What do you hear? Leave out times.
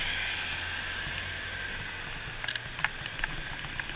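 Bicycle riding on a road, picked up by a bike-mounted action camera.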